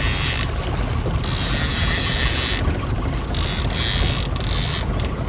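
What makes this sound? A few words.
fishing reel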